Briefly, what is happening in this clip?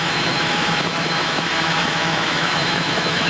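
Multirotor drone's motors and propellers running steadily in flight: an even whirring hiss with a faint high whine.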